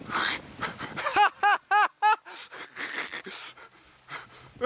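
Four short honking calls in quick succession about one and a half seconds in, each rising then falling in pitch, between patches of breathy rustling noise.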